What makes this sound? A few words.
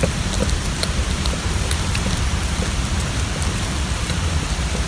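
cat eating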